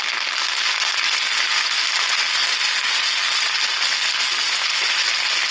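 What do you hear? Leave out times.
Frying pan on a gas burner with a faint sizzle, a wooden spatula knocking and scraping against the pan a dozen or so times.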